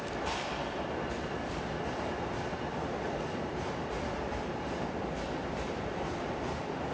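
Amtrak passenger train's stainless-steel cars rolling past on track: a steady, loud rumble of wheels on rail, with regular clicks about twice a second as the wheels pass over rail joints.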